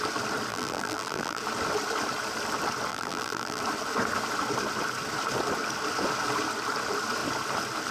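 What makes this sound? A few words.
water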